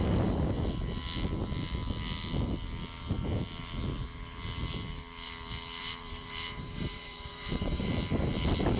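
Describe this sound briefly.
Powered paraglider's engine and propeller droning steadily overhead as a thin, even hum.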